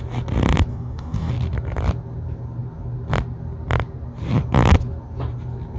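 Handling noise from a hand-held camera being moved about: a series of about six short rubs and scrapes against the microphone, the loudest about five seconds in.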